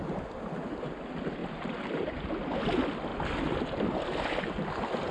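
Sea waves washing onto the shore, the surf swelling louder about halfway through, with wind on the microphone.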